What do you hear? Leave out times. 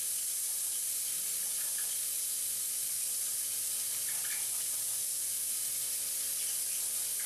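Compressed-air blow gun hissing steadily as it is aimed along the hood's panel gaps and edges.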